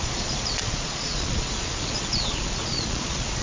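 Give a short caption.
Several small birds chirping in short, scattered calls over a steady low rumble of wind on the microphone.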